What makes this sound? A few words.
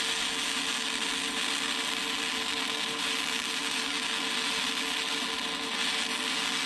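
welder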